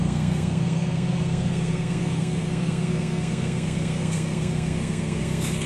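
Car engine running steadily with a constant low drone, heard from inside the vehicle.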